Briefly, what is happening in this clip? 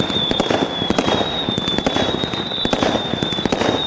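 Brothers Pyrotechnics Dark Angel 100-shot combination Roman candle barrage firing continuously.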